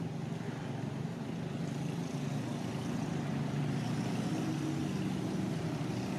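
Low, steady rumble of a distant engine, a little louder about halfway through, over a faint high hiss.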